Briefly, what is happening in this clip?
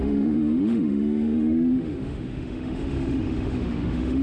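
Vehicle engine revving up and down again and again.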